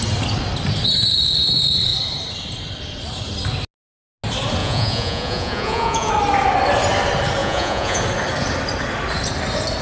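Basketball bouncing on a gym floor, with voices in the hall. A high steady tone lasts about a second near the start, and the sound cuts out completely for half a second about three and a half seconds in.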